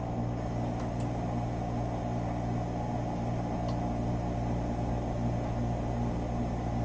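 A low, steady electrical hum with a faint fan-like hiss. Two faint clicks come about half a second in and again about three and a half seconds in.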